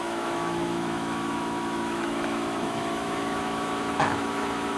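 DW electric fuel pump running steadily with the engine off, a hum of several steady tones, pressurising newly built fuel lines for a leak check. A single short knock about four seconds in.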